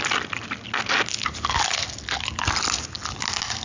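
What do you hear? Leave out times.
Crab shell crunching and cracking as legs of soy-sauce-marinated raw crab (ganjang gejang) are bitten and chewed: a quick, irregular run of sharp crackles.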